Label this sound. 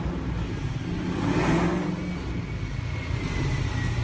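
car engine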